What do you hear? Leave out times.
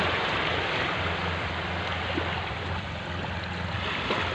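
Surf washing on a sandy beach.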